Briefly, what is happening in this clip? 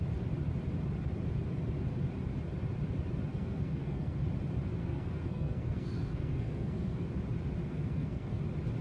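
Steady low rumble inside a jet airliner's cabin in flight: engine and airflow noise, even and unbroken.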